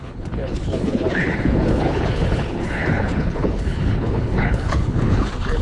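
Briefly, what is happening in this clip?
Wind buffeting the microphone in a dense low rumble with irregular thumps, over the wash of choppy sea.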